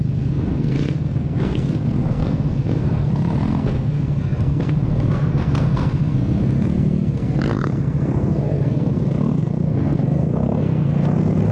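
Motorcycle engine running steadily, a continuous drone whose pitch shifts a little now and then.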